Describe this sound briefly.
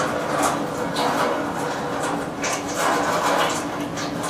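Water pouring in a thin stream from the spout of a small Yixing clay teapot and splashing onto the tea tray. This is the rinse of the Pu-erh leaves being poured away.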